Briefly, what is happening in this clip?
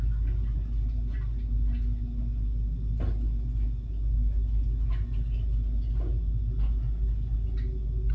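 Steady low rumble, with faint irregular slurping and clicking of water being lapped up.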